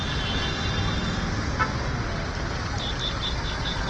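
Steady outdoor rumble of road traffic. In the last second or so a rapid high chirp repeats about five times a second.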